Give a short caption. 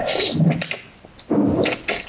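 Slurping instant noodles and chewing, in a few noisy slurps.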